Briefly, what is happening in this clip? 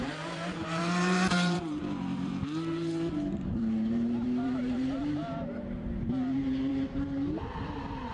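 Rally car engines revving hard and changing gear as cars race past on a special stage, the pitch climbing and dropping again and again.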